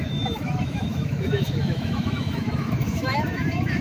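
Outdoor background sound: a steady low rumble like distant traffic, with faint voices of people around and a brief wavering high-pitched voice about three seconds in.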